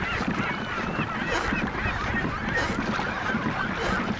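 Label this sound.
bird flock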